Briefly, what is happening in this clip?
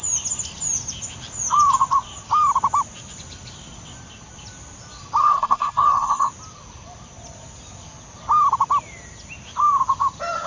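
Zebra doves cooing back and forth.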